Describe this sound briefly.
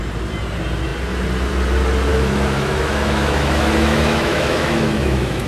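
A motor vehicle driving past on the road.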